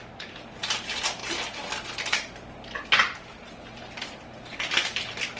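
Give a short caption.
Crinkling and rustling of a plastic bag of sweet preserved radish being handled and opened, in irregular bursts with short pauses, with a few light clinks of kitchenware.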